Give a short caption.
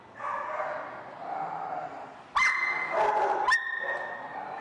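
Dogs play-fighting: rough play growling broken by three sudden high-pitched squeals and a short rising whine.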